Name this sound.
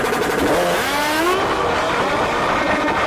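drag car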